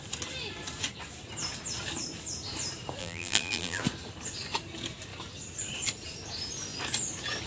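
Cattle chewing and tearing green fodder, giving scattered short crunching clicks. Small birds chirp over it, with a quick run of four falling notes about one and a half seconds in and a few whistled notes a little later.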